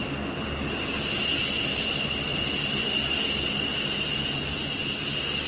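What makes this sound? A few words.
aircraft engine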